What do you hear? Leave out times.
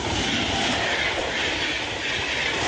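Electric-hauled express train with LHB coaches passing close at speed: a steady rushing din with clickety-clack of wheels over rail joints.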